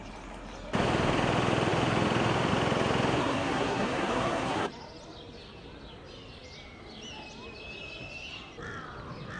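Loud, even rushing noise for about four seconds, starting and stopping abruptly, over floodwater. Then quieter outdoor ambience with birds calling: short falling calls repeated several times near the end.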